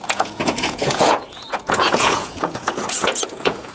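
Rusty corrugated metal roof sheets popping and creaking under a person's hands and feet as he crawls across them: an irregular run of sharp clicks and knocks.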